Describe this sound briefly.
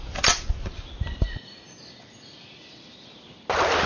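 A river flowing, heard as a steady rush of water.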